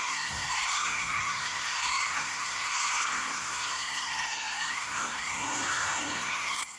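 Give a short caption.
Corded electric drill boring into a plastered wall.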